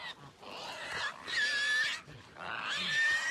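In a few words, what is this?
hog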